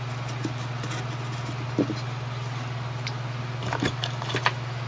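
A few light clicks and taps of a Lionel postwar knuckle coupler and its metal frame being handled and set down on a table: one sharp click about two seconds in, then a quick cluster of small taps near the end, over a steady low hum.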